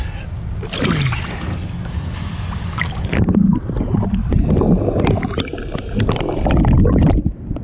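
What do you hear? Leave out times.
Water sloshing and gurgling as a redfish is released over the side of a boat and the microphone goes under the surface.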